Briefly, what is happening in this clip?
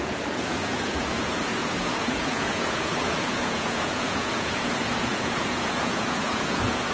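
Muddy floodwater rushing through a building's hallway, a loud, steady wash of fast-moving water.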